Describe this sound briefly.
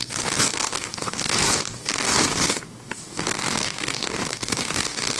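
Bubble wrap and a plastic bag crinkling and rustling in irregular bursts as they are pulled open by hand and peeled off a camera body.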